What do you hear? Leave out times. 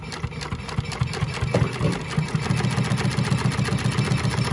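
Consew 339RB-4 two-needle walking-foot industrial sewing machine stitching through layered fabric.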